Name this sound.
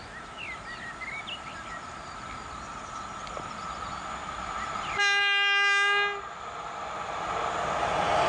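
train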